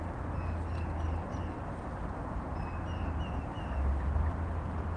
Limerick City, Co. Limerick, Ireland - by the wetlands observation platform
birds, dogs, people, some traffic noise in the background. Aircraft passing.